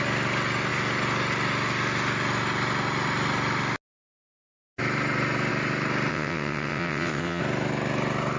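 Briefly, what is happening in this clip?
Disinfectant fogging machine's small engine running with a steady drone.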